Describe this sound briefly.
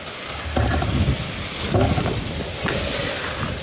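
Wind buffeting the microphone.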